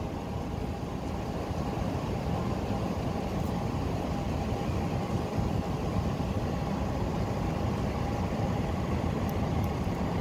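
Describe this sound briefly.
Steady low engine drone of a car ferry under way, with a faint steady hum above it.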